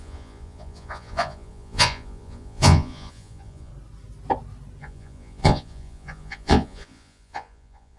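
Sharp metallic clicks and knocks as a steel rule and a steel square are set down and shifted against a steel plate on a wooden bench, about seven separate taps a second or so apart, the loudest two in the second half.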